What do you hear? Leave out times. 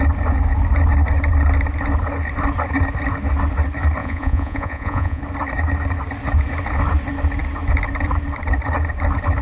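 Wind buffeting the microphone of a GoPro hanging from a kite aerial photography rig: an uneven low rumble that swells and dips, with a few light clicks from the rig.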